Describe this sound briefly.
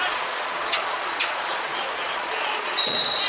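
Spectators chattering and calling out along a football sideline, with two loud, steady, high whistle blasts.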